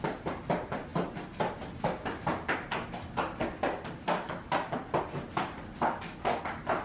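Quick, hard footsteps, about two to three a second.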